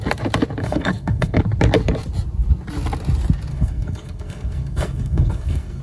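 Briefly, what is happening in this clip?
Handling of a plastic quart bottle of motor oil at the engine's oil filler.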